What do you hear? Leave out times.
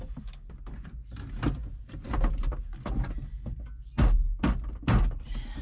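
Irregular knocks, clicks and clunks of parts and hand tools being handled and fitted into a tractor's dash panel.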